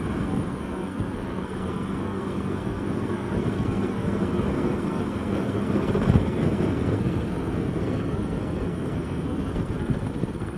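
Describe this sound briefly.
Honda Dio scooter's engine running steadily while riding in traffic, with wind rushing over the microphone.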